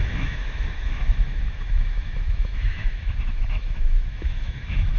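Small waves breaking and washing up a gravel beach, with wind buffeting the microphone as a low rumble. A couple of sharp knocks near the end.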